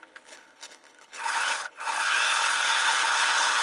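Electric sewing machine running as it stitches two fabric strips together: a short burst about one and a half seconds in, a brief stop, then a longer steady run.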